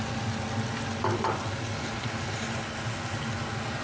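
Fettuccine, sausages and tomato sauce simmering and sizzling in a rice cooker's pot, the water mostly cooked off. Two quick knocks come close together about a second in.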